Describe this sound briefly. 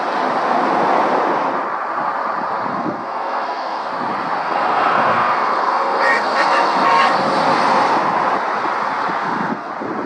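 Lorries and cars passing at speed on a main road.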